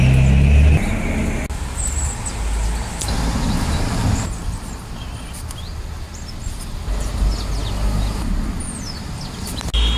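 Outdoor ambience: a steady low rumble of road traffic, with small birds chirping now and then.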